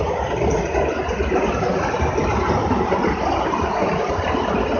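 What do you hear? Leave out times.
Tinplate O gauge model trains running on metal track: a steady rattling rumble of wheels and motors.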